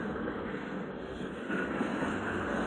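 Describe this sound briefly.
Freight cars of a CN train rolling past: a steady loud rumble and rattle of wheels on rail, with brief high-pitched wheel squeals a few times.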